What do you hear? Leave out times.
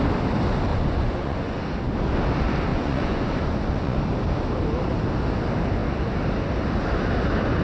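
Steady noise of ocean surf breaking and washing, mixed with wind buffeting the microphone.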